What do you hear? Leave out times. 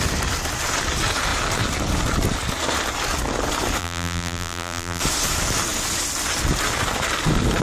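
Wind buffeting the microphone of a handlebar-mounted camera as a bicycle rides, with a steady hiss of the tyres rolling through fresh snow. The low rumble comes and goes in gusts.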